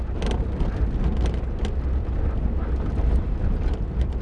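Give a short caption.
Suzuki Jimny heard from inside the cabin while driving slowly over a rough gravel track: a steady low rumble of engine and tyres, with a few sharp ticks and knocks from the loose stones and bumps.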